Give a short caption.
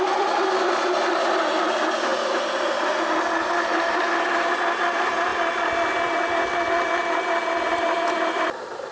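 Whine of a 1/10-scale RC4WD Trail Finder 2 crawler's brushed electric motor and gearbox driving slowly over dirt and rocks.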